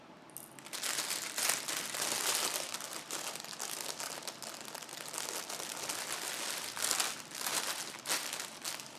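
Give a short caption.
Plastic bag around a sliced brioche loaf crinkling as it is opened and handled. It comes in two spells.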